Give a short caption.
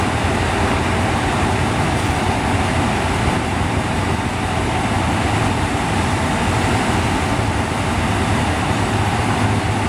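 Diesel-electric locomotive's engine running with a steady hum as it rolls slowly up to and past at close range, hauling passenger coaches.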